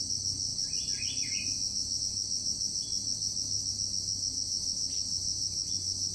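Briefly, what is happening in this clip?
Steady, shrill drone of forest insects, unbroken throughout.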